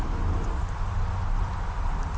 Soundscapes > Urban
Nearby Industrial Highway
Taken in a small trench in a nature walk nearby a busy highway with heavy trucks and trains passing through.
Machinery, Highway